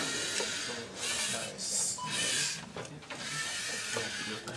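LEGO Mindstorms NXT robot's geared servo motors whirring in short bursts of about a second with brief pauses, as the robot drives and turns in small moves.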